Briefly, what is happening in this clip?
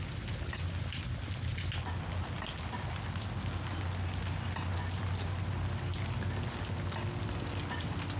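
Light freezing drizzle pattering and dripping on iced-over trees and ground: a steady run of small ticks, with a low steady hum underneath.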